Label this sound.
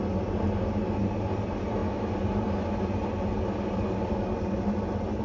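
machine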